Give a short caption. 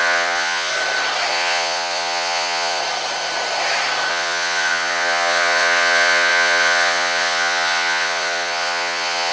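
CV-1981 heat gun blowing hot air with a steady high whine while heat-shrinking a molded boot. Its sound swells and fades slowly as it is moved along the part.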